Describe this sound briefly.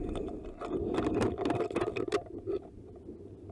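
Wind rushing and buffeting over a model rocket's onboard camera microphone as the rocket swings down under its parachute, with scattered clicks and rattles from the airframe.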